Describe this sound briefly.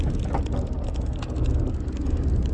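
Steady low drone of the charter boat's engine, with light clicks from a spinning reel being cranked and faint voices in the background.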